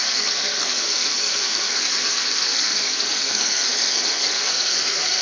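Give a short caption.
Electric combination grain mill and maize/rice huller running steadily, a constant machine whir with a strong hiss.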